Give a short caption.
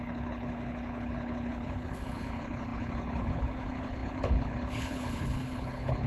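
Mack LEU garbage truck running steadily with the hum and rising and falling whine of its McNeilus Curotto Can arm working, lifting and dumping trash carts.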